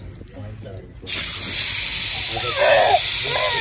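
Water spray from a lawn sprinkler hissing, starting suddenly about a second in as the spray reaches the child, with a young girl's voice calling out over it near the end.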